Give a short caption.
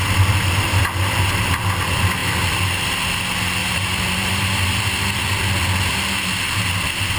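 Nissan 240SX rally car's engine running hard on a gravel stage, heard from inside the cabin, its note rising and falling with throttle over steady tyre and road noise.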